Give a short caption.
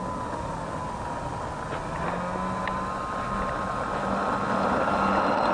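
Twin electric motors and propellers of a radio-controlled P-38 Lightning model taxiing on the ground. The whine rises in pitch as the throttle comes up, holds steady, and grows louder with a rush of prop wash as the plane draws near.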